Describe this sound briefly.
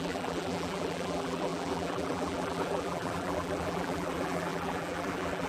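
Pacific Ocean surf breaking and washing up a beach: a continuous rush of waves, swelling and easing slowly in its hiss.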